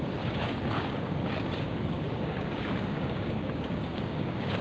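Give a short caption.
Wind buffeting the microphone as a steady noise, with light rustles of a plastic shopping bag being handled and knotted.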